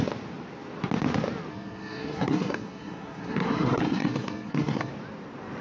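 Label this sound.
fireworks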